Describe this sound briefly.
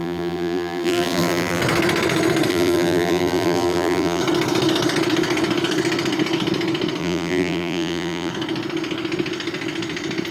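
A homemade steam motorcycle's small steam engine running steadily under way: a rapid mechanical chuffing with hissing steam.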